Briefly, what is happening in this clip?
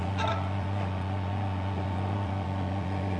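Steady low electrical hum of an aquarium pump running, with evenly spaced overtones, and a couple of faint clicks.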